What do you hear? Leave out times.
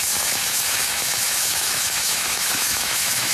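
Bacon sizzling in a large cast iron skillet over a campfire: a steady frying hiss with scattered small pops.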